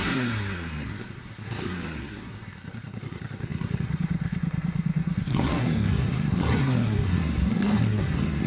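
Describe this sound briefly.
Triumph Thruxton RS 1200 parallel-twin idling through a Jekill & Hyde valved exhaust and being blipped on the throttle, a few quick revs and drops.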